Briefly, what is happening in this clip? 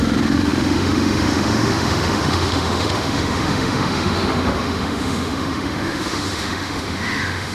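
Street traffic: a motor vehicle engine running close by.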